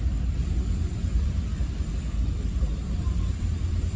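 Tour boat's engines running steadily under way, a low droning rumble heard from inside the wheelhouse, with a thin steady high whine above it.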